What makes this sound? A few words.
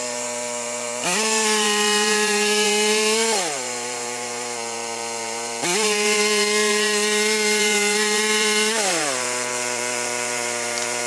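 sawmill engine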